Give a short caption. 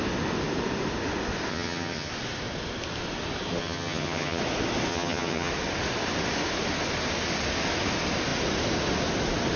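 Ocean surf washing onto a sandy beach, a steady rush that slowly swells and eases, with wind buffeting the microphone.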